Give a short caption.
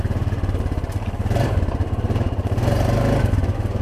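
Honda Rancher ATV's single-cylinder four-stroke engine running steadily while riding, with a few brief dips in engine note.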